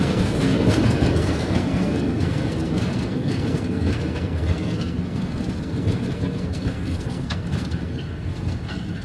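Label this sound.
cable car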